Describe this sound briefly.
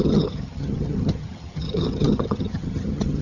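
Domestic cat purring while being stroked: a faint low rumble that swells and fades with each breath.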